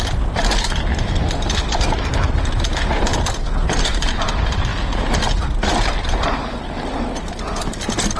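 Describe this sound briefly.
Mountain bike rattling and knocking as it is ridden over a rough woodland trail, with the clicking of the coasting freehub and wind rumbling on the microphone.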